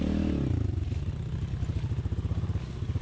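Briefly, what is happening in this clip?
Honda XR dirt bike's single-cylinder four-stroke engine under varying throttle on a rough trail, its pitch rising and falling several times as the rider opens and closes the throttle.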